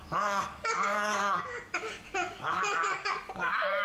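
A toddler girl laughing and giggling in a string of short high-pitched bursts, mixed with a man's playful "ah" noises.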